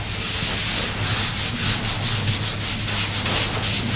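Whiteboard eraser wiping a whiteboard clean, a faint rubbing hiss in quick repeated strokes.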